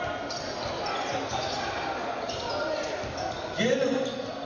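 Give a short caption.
Basketball gym ambience in a large, echoing hall: a steady murmur of crowd chatter, with a basketball bouncing on the hardwood court as scattered sharp knocks.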